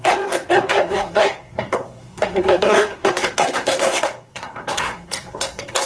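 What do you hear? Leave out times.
An aluminium beer can being cut and torn open with a sharp blade.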